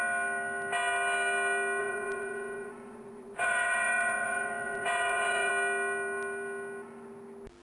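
Church bell struck in pairs, each stroke ringing on and slowly fading: three strokes about 0.5, 3.1 and 4.5 seconds in, over the ringing of one just before. The ringing cuts off suddenly near the end.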